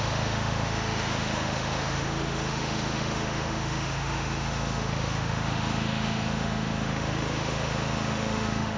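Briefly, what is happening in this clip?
Engine of a red walk-behind commercial lawn mower running steadily.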